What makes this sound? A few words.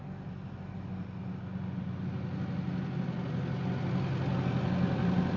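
tractor engine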